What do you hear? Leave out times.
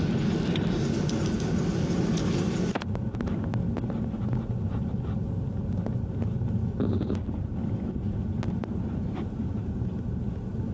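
Steady low rumble inside a jet airliner's cabin as it rolls along the runway, from the engines and the wheels on the pavement.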